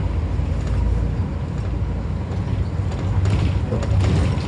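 Inside a moving minibus: the engine and tyre noise run steadily, with a brief louder noise about four seconds in.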